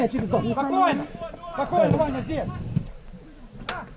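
A male football commentator speaking in short phrases in Ukrainian, then falling quiet near the end.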